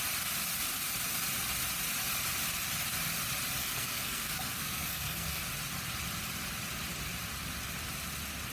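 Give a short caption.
Starch-coated tuna cubes frying in oil in a nonstick pan, sizzling steadily.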